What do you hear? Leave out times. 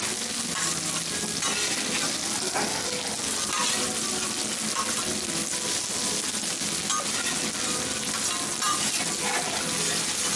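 Food sizzling on a hot teppanyaki iron griddle, a steady hiss, with frequent sharp clicks and scrapes of metal spatulas working on the plate.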